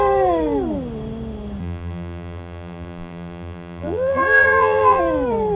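A cat yowling in a confrontation with another cat: two long, drawn-out yowls. The first rises and then slides down in pitch as it fades over about two seconds. The second starts about three and a half seconds in, rises and then falls slowly.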